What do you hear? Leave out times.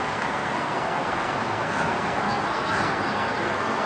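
Steady outdoor rush of noise with wild birds calling over it: scattered thin, high whistles and short sliding calls, plus some coarser caw-like calls.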